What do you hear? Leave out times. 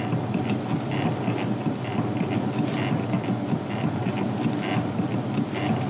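Vintage Sears Kenmore belt-drive top-loading washing machine agitating: a steady motor hum with rhythmic swishing and sloshing of water and clothes. Its narrow drive belt is slipping, which holds the agitator back from full speed.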